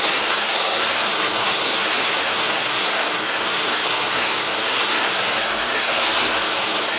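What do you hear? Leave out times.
Small waterfall cascading down a rocky slope: a steady, unbroken rush of falling and splashing water, bright and hissing, that never changes in level.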